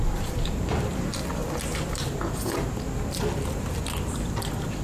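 A person chewing a mouthful of burger: a run of short, irregular crackly mouth clicks. A low thump right at the start is the loudest sound.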